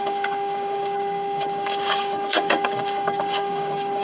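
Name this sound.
wood knock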